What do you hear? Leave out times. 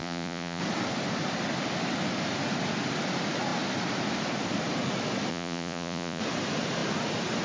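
Steady roar of a river in full flood, muddy floodwater surging and churning through a washed-out gap in the road.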